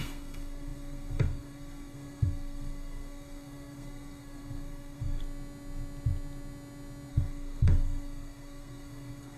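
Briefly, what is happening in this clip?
A few soft scattered clicks and low thumps of computer mouse clicks over a steady low electrical hum.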